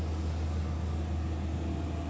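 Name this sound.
engine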